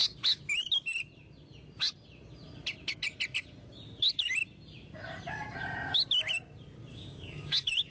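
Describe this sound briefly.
Sooty-headed bulbul (kutilang) calling: quick sharp chirps and short whistled notes in bursts, with brief pauses between.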